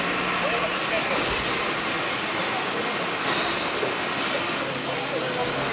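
Steady noisy background with faint, indistinct voices; a short, higher hiss comes about every two seconds.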